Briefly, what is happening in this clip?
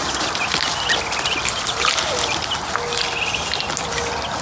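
Near-quiet poultry run: ducklings and chickens foraging.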